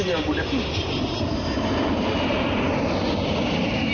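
Airplane flying overhead: a steady engine rush that builds slightly over a few seconds, after a brief word from a man at the start.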